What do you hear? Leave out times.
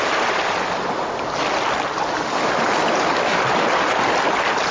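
Ocean surf washing onto a shore.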